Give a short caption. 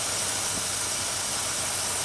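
Engine fitted with a GEET fuel processor idling, a steady hissing run with a faint low hum that does not change.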